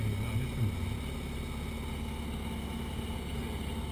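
Idro-Storch floatplane's engine running steadily under power, heard from inside the cockpit as the floats run across the water, with a couple of brief low bumps in the first second.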